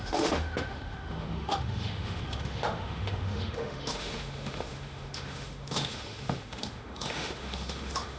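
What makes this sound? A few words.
cookware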